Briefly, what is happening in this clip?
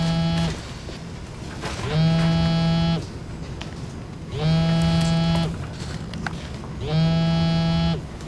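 A mobile phone buzzing for an incoming call.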